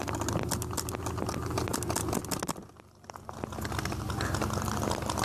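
Paintball markers firing: an irregular string of sharp pops over a steady low hum, the loudest shots coming in a quick run about two seconds in. The sound then drops away almost to nothing, and a steady low background noise comes back.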